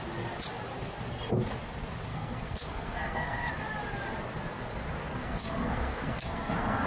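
A rooster crows once, a faint, drawn-out call a little past the middle, amid several sharp clicks and one louder knock just before one and a half seconds in.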